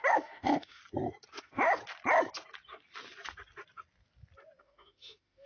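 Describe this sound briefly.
Black Labrador retriever barking: about five short, loud barks in quick succession.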